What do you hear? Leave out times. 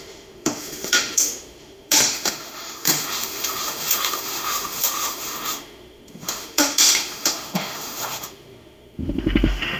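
A white plastic spatula stirring a thin butter sauce in a stainless steel saucepan, knocking and scraping against the sides and bottom of the pan in irregular strokes.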